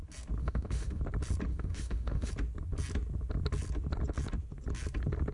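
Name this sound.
ratchet wrench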